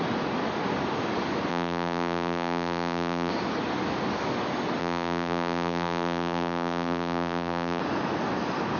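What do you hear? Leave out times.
Steady, loud rushing noise at a blast furnace tap hole, with the tap hole machine working at the hole and flame spraying out.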